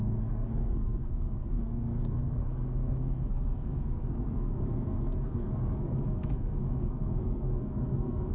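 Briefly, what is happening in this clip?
A BMW's engine and tyre noise heard from inside the cabin while lapping a circuit. The engine note rises as it accelerates and drops off for the corners, over a constant low road rumble with faint scattered ticks.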